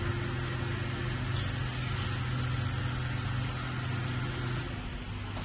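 Jooke CNC template sewing machine running, a steady mechanical hum as its drive carries the template under the sewing head, with a short sharp burst of noise near the end.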